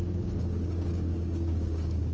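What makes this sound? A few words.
UTV engine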